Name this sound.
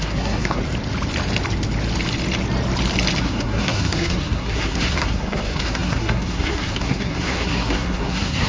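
water splashing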